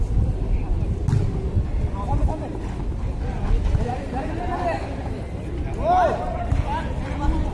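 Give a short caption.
A volleyball being struck, with a few sharp smacks of hands on the ball during a rally.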